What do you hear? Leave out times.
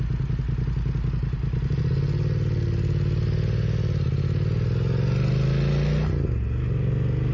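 BMW F900R's parallel-twin engine running under way.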